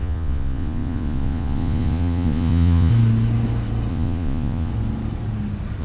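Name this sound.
road traffic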